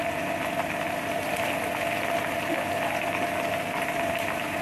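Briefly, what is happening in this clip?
Chopped onions and slit green chillies frying in hot oil in a wok: a steady sizzle with scattered pops and crackles, and a steady hum underneath.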